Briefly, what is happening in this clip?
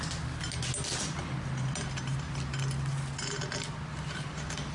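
Hand swivel-blade deburring tool scraping the edge of a drilled hole in a steel bar, giving scattered light metallic scrapes and clinks. A steady low hum runs underneath.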